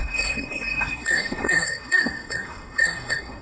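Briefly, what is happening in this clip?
A small bear bell on a hiker's pack jingling over and over in time with walking, with a couple of short breaks, mixed with footsteps on the forest trail.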